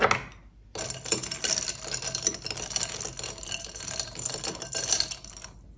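Long metal spoon stirring a drink in a glass tumbler, a fast run of light clinks and ticks of metal against glass. A brief knock just at the start as the spoon is picked up off the table.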